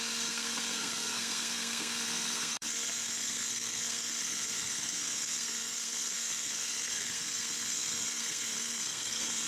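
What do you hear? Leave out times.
A few light clinks of a spoon against the metal beaters and glass bowl.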